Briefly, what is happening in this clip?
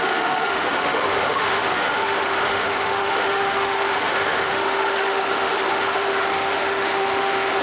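Yanmar tractor's diesel engine and drivetrain running at a steady travelling speed, heard from inside the cab, with a steady whine and constant mechanical rattling.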